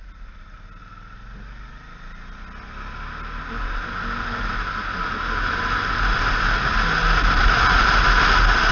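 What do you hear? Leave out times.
Motorcycle accelerating out of a bend.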